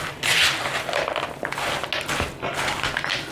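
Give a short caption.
Hands mixing shredded hash browns into a thick sour cream and cheese mixture in a large plastic bowl.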